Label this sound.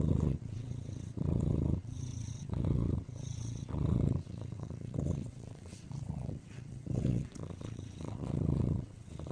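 cat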